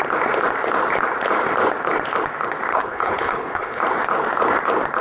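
Audience applauding after the final note, many individual claps standing out over a steady patter.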